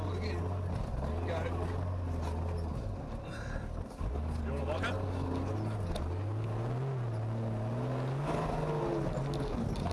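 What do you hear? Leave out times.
Turbocharged Nissan Patrol GQ's TB42 straight-six petrol engine working hard as the truck drives a rough off-road track, its revs rising and falling repeatedly with throttle.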